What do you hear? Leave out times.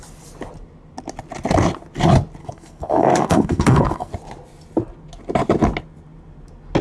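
A cardboard trading-card case being handled: a series of thunks and knocks as it is moved, with hands sliding over the cardboard.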